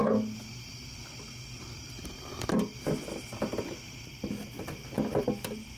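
Scattered knocks, taps and rustles from handling a container and its lid while trying to trap a spider, the sharpest knock about two and a half seconds in and a cluster of smaller ones later. A steady, high chorus of night insects runs underneath.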